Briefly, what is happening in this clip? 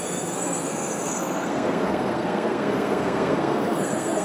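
E2 series Shinkansen train rolling slowly into a station platform.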